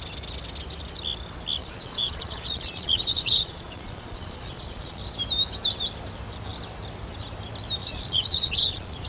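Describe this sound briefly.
Stonechat singing.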